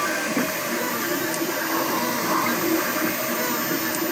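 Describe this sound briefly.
Makerbot Replicator 2 3D printer printing.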